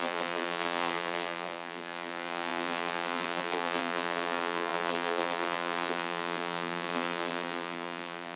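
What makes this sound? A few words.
ocean waves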